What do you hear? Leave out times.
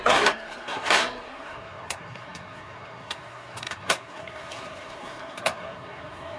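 Thin stainless-steel table plates and their metal frame clattering and clicking as they are fitted around a tent pole.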